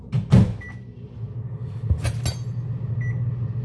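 Microwave oven shut with a loud clunk, then a short beep, and the oven starts running with a steady low hum; a couple of light clicks and a second short beep follow.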